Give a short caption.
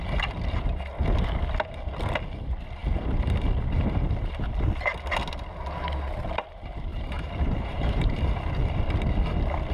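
Mountain bike riding a bumpy dirt trail, picked up by a camera mounted on the seat post: a steady low rumble of tyres and frame, with frequent short knocks and rattles from bumps.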